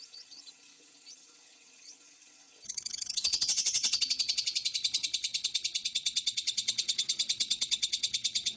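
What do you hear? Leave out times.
Fisher's lovebird giving a long "ngekek" chatter.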